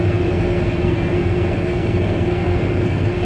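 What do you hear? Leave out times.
Truck engine running steadily at cruising speed, heard from inside the cab, with a steady drone and tyre noise from the gravel road.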